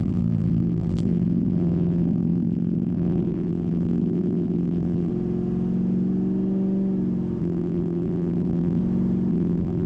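Duramax 6.6 L V8 turbodiesel in a Chevrolet Silverado 2500HD accelerating at half throttle, heard from inside the cab. The pitch climbs and steps down as the Allison 1000 six-speed automatic, fitted with a Transgo shift kit, upshifts, then falls away at the very end as the throttle is lifted.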